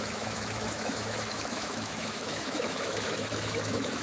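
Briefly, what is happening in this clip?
Steady rushing and trickling of flowing water.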